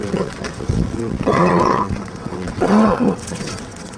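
A man shouting twice in a loud, raised voice, the words unclear, over faint background talk from a crowd.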